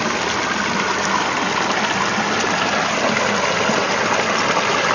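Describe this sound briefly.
Steady rush of water flowing along a small stream channel.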